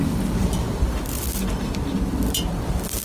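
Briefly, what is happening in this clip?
Horsehair being laid with metal tweezers on a hot raku pot, where it burns: scattered faint clicks and ticks.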